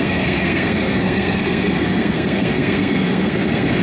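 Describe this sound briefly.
Loaded tank cars of a freight train rolling past: a steady rumble of steel wheels on rail.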